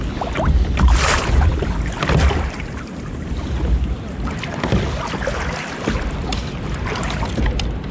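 Water sloshing against a Hobie Outback kayak's plastic hull, with wind rumbling on the microphone, and two sharp knocks about two and a half and five seconds in.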